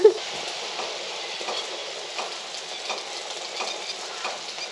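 Squid rings, scallops and tomatoes sizzling steadily in a frying pan on a portable gas stove. A brief vocal sound comes right at the start.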